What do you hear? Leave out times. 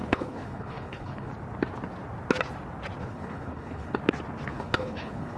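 Tennis balls struck by a racket over and over in a rally on a hard court.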